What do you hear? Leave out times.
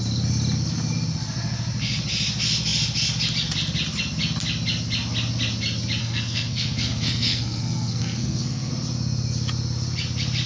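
Outdoor rural ambience: insects and birds calling.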